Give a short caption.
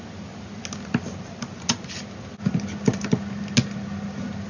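Handling of washi tape on planner paper: scattered light taps, scratches and rustles as the tape is unrolled, torn and pressed down along the page.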